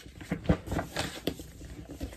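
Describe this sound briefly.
Paper rustling with small knocks and handling noises as a picture book's page is turned.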